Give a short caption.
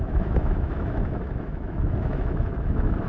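Steady low background rumble, with no ringtone or dial tone standing out.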